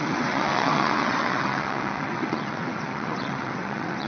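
Road traffic noise, swelling as a vehicle passes about a second in and then fading back to a steady hum, with a few faint small clicks.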